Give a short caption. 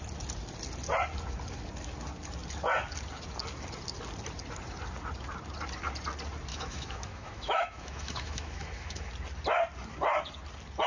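Dogs barking in short single barks at irregular intervals.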